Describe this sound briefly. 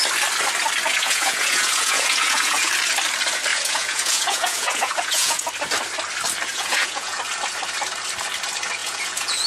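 Chickens clucking from a garden pen, with a few short bird chirps and scattered knocks of footsteps over a steady outdoor hiss.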